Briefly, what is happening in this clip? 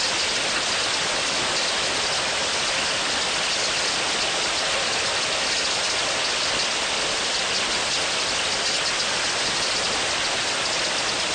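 Heavy rain falling onto a pond's surface: a loud, steady hiss that does not let up.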